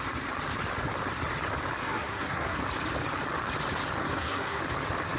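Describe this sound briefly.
Steady running noise of a road vehicle on the move: engine, tyres and wind rushing past in an even, unbroken sound.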